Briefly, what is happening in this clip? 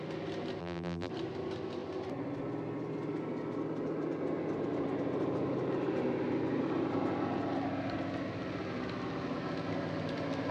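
Dapol Class 68 model locomotive's DCC sound decoder, a Coastal sound file played through an EM2 speaker, running a diesel engine sound with deep bass, along with the clatter of the model's wheels on the track.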